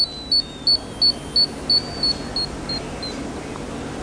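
SDL90ec laser hair removal unit's audible ready-to-fire warning beeper giving short high beeps about three a second, growing fainter and dying out about three seconds in, as the switched-off unit's power discharges internally.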